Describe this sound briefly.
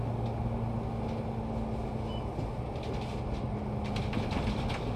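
Cabin sound of a MAN A95 Euro 5 double-decker bus under way.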